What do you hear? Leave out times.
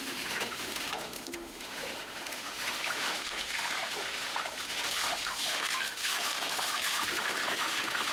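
Water trickling and pouring steadily down a big fish hung up to be washed.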